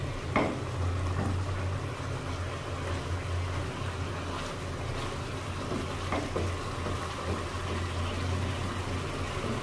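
Chicken and thick masala sizzling and bubbling in a wok over a high flame, the bhuna stage of frying the curry down. A wooden spatula knocks and scrapes against the pan about half a second in and again about five and a half seconds in, over a steady low hum.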